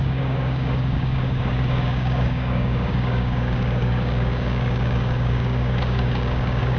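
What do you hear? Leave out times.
Old tractor engine running steadily on the road, heard from on board.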